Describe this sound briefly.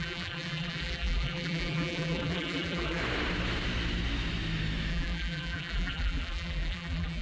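Motorcycle engine running at low revs as the bike rolls slowly inside an underground car park.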